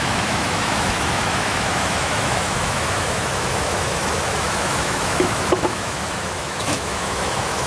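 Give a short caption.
Steady rushing of flowing water, with a few faint ticks here and there.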